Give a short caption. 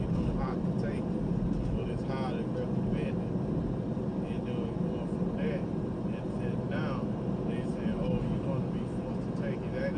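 Steady engine drone and road noise inside the cab of a truck cruising at highway speed.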